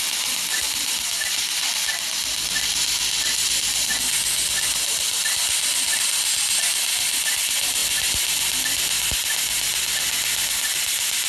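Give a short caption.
Fotona LightWalker Er:YAG dental laser firing, a rapid, even train of little pops over a steady hiss, as its pulses ablate decay from a child's primary molar.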